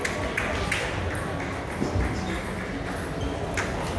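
Table tennis ball clicking off bats and the table: several quick knocks in the first second, a lull, then more knocks near the end, over the murmur of a busy hall.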